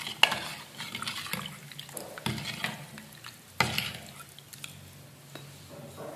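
Steel spoon stirring milk powder into warm sugar water in a steel bowl: the liquid swishes, and the spoon clinks sharply against the bowl a few times, most clearly about half a second, two and three and a half seconds in.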